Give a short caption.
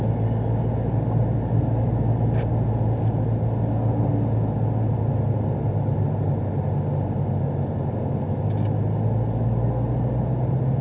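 2017 Camaro ZL1's supercharged 6.2-litre LT4 V8 running low, near idle, at about 1,000 rpm as the car rolls slowly, with a steady low hum.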